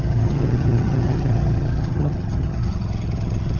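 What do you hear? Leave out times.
ATV engine running steadily as the quad is ridden along a dirt trail.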